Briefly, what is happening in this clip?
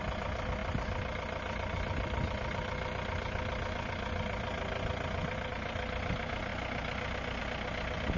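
Open jeep's engine running steadily at low speed, a continuous low rumble.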